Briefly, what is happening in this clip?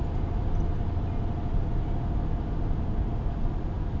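Steady engine and tyre rumble of a road vehicle driving along, heard from inside it.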